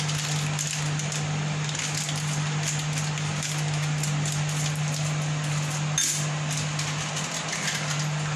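Plastic custard-powder packet crinkling and crackling as it is handled, over a steady low hum.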